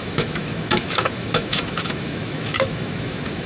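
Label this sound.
hand tool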